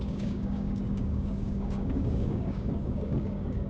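Passenger train running along the track, heard from inside the carriage: a steady low noise with a constant hum.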